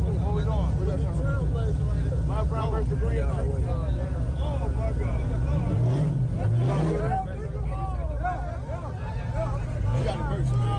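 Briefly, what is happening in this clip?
Crowd chatter over a steady low car-engine rumble.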